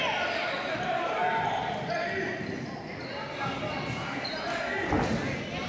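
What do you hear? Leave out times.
Basketball game in a large gym: a ball bouncing on the hardwood court, sneakers squeaking, and the voices of players and spectators calling out, all echoing in the hall.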